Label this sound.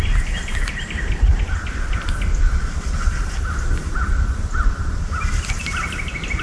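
bird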